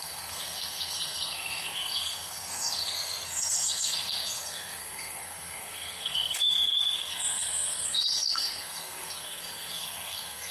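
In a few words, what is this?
birds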